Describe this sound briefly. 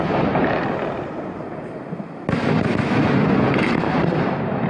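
Aerial firework shells bursting overhead.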